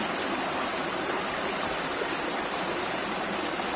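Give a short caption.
Shallow rocky stream running over stones and small riffles, a steady, unbroken rush of water heard close to the surface.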